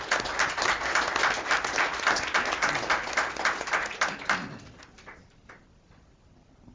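Audience applauding for about five seconds, with many quick claps that die away.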